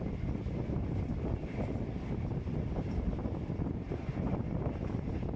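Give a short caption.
Express passenger train running at speed, heard from an open coach window: a steady rumble of wheels on rail mixed with rushing wind on the microphone.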